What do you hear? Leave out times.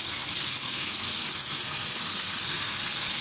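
Whole round scad (galunggong) frying in hot oil in a wok.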